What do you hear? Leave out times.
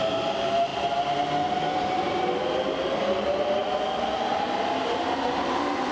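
Hokuso 7300 series electric train pulling out of an underground station, its VVVF inverter and traction motors giving a whine in several pitches that glide upward as it accelerates, over a steady running rumble.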